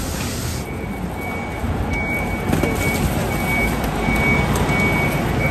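A vehicle warning beeper sounding a run of short high beeps, starting about half a second in, over the low steady rumble of bus engines running in the terminal's bus bay.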